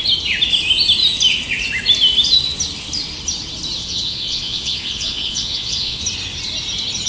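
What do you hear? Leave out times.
Several songbirds singing at once: a dense chorus of rapid trills and chirps over a faint steady hiss.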